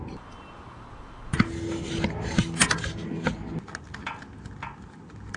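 Small metallic clicks and clinks as a nut and ring terminals are handled and threaded by hand onto the earth post of a winch motor, over a low steady hum.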